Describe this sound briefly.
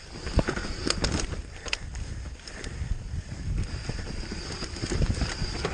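Mountain bike ridden fast down a dry dirt trail: wind rushing over the camera's microphone and tyres rolling over dirt and roots, with frequent sharp knocks and rattles from the bike hitting bumps.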